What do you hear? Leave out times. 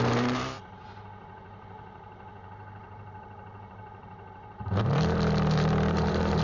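Honda CBR125's single-cylinder four-stroke engine accelerating through the gears, its pitch climbing and dropping back at each shift, over a rush of wind.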